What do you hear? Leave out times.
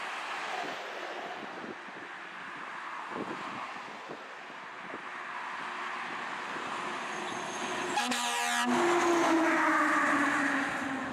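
Pierce Arrow XT fire engine responding through road traffic: tyres and engines of passing vehicles.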